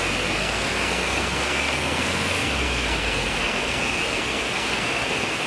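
An underground waterfall inside a limestone cave: a steady, unbroken rush of falling water.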